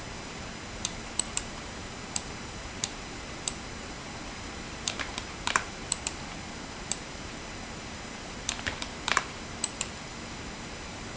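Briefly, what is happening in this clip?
Scattered computer keyboard keystrokes and clicks at an irregular pace, a few at a time, over a faint steady hum.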